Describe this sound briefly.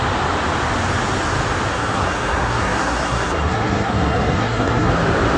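Steady low rumble with a hiss over it.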